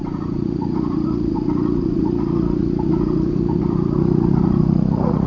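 A small engine running steadily at idle, a low even hum, with a thin high insect whine over it.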